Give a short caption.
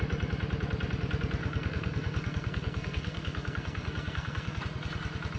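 Single-cylinder diesel engine of a two-wheel hand tractor running steadily with a fast, even chugging while it plows a flooded rice paddy.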